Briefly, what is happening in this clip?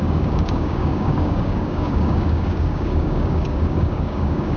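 Steady low rumble of a car's engine and tyres on the road, heard from inside the moving vehicle, with a few small clicks and rattles.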